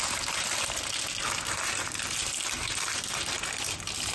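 Parchment paper crinkling and rustling as a hot sponge sheet is rolled up inside it, with many small irregular crackles.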